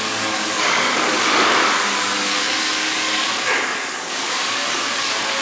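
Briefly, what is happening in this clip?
JCUT 1330 wood CNC router running: a steady hiss of its dust-extraction fan under the whine of the machine's motors, with tones that shift in pitch a few times.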